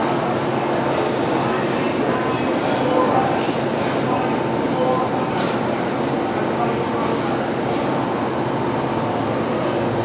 Midtown, Baltimore, MD, USA - Awaiting the Train
Recorded in Penn Station with a H4n Zoom.